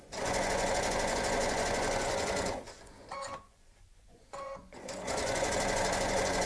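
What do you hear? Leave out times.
Domestic sewing machine with a zipper foot stitching a zipper onto fabric, running at a steady speed in three runs.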